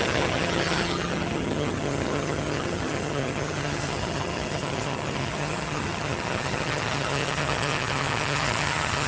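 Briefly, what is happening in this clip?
Heavy diesel trucks driving past on a highway.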